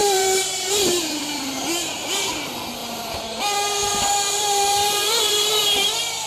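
Two-stroke glow engines of 1/8-scale nitro RC trucks racing at high revs, their pitch rising and falling with the throttle. The loudest engine's pitch sags for a couple of seconds, then jumps back up about three and a half seconds in and holds.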